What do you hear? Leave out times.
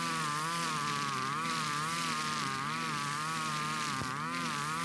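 Husqvarna 542RBS backpack brush cutter's 42cc two-stroke engine running at high revs while its 2.4 mm square nylon line cuts tall grass.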